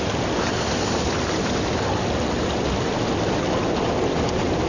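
River water running over rocks, a steady even rush.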